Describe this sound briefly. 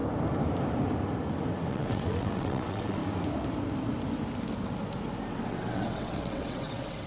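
A car rolling slowly in over a gravel drive and pulling up.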